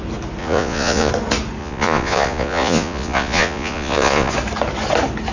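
Utility knife slicing through the packing tape of a cardboard parcel, then cardboard flaps being pulled open and the box handled, with scattered scraping and several sharp clicks.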